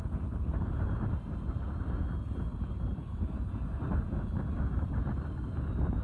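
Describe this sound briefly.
Wind buffeting the microphone over the rush of choppy sea water alongside a fishing boat, a steady, loud rumble. A faint thin whine wavers above it throughout.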